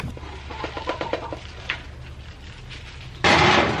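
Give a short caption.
A plastic scoop digging into pellet chicken feed in a plastic feed bag.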